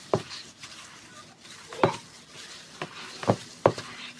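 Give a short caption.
A gloved hand kneads a stiff pastillas dough of powdered milk and condensed milk in a plastic bowl, making scattered rubbing, crinkling plastic-glove noises and small clicks and knocks against the bowl. Faint voices are heard now and then in the background.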